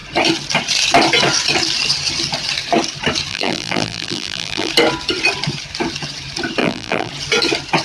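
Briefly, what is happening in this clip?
A steel ladle scraping and clinking against a stainless steel pot in quick, irregular strokes as onions are stirred while they fry in oil.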